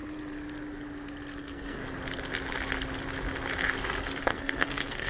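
Kugoo Kirin G3 electric scooter's 1200 W motor humming at a steady pitch under load on a steep climb, the pitch dropping slightly about one and a half seconds in, over rattling and road noise that grow louder in the second half.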